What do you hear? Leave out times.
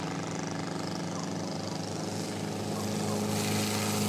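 Light propeller aircraft making two low passes.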